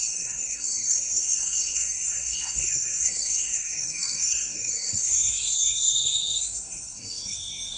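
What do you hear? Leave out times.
Night chorus of insects, a steady high-pitched trilling.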